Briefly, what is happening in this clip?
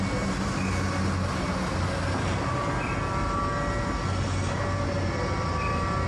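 Steady rumble of passing vehicles.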